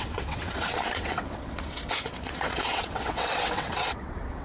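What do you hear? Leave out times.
Dishes and utensils clattering as they are handled.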